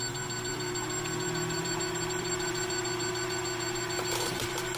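Jenn-Air microwave oven running with its cabinet open: a steady hum, with a few short clicks near the end. It hums as if running but does not heat, which the owner takes for a magnetron that isn't coming on.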